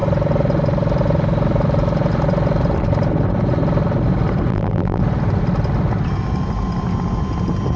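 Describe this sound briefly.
A steady mechanical hum at a constant pitch, like an engine or motor running without change.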